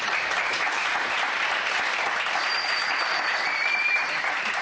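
Crowd applauding, a dense steady clapping, with a high whistle about two and a half seconds in.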